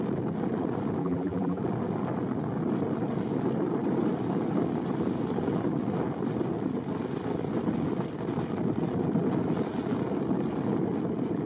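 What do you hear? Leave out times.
Steady road and engine noise of a moving car: an even, low rumble with no breaks.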